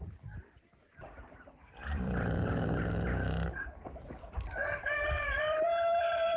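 A rooster crowing once, a long call that holds its pitch and then falls off at the end. Before it comes a loud, low, rough animal call of about a second and a half, and a short bleat right at the start.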